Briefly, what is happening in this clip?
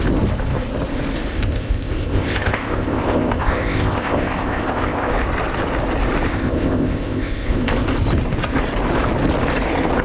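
Downhill mountain bike descending at speed over dry dirt and loose rock, its tyres rolling on gravel and the bike rattling over rough ground, with heavy wind noise on the microphone.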